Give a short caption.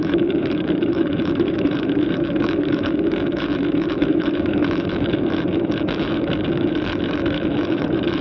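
Steady wind and tyre rumble from a bicycle ridden uphill at about 20 km/h, heard on a bike-mounted camera's microphone.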